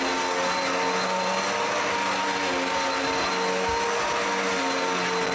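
Dirt Devil Endura Max upright vacuum cleaner running loudly as it is pushed over carpet: a steady high motor whine over a rushing of air, with lower tones that shift up and down in pitch every second or so as the load on the machine changes.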